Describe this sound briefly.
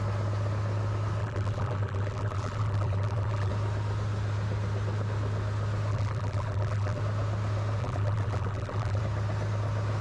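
Small crawler dozer's diesel engine running at a steady speed as it pushes snow with its blade, heard from the operator's seat: a constant low drone that does not rise or fall.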